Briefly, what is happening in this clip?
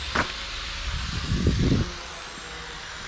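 A quick run of about five sharp knocks.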